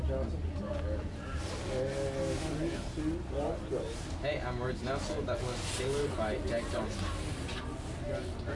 neoscenes: high school kids singing
AZ, USA, 11 December 2009, 10:06